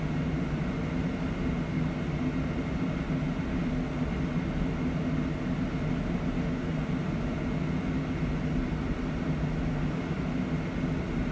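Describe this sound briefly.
Upper-deck interior of a BYD ADL Enviro400EV battery-electric double-decker bus on the move: steady running and road noise with no engine note, and a faint steady high tone throughout.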